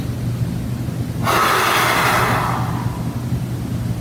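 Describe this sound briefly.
A man's deep, paced yoga breathing.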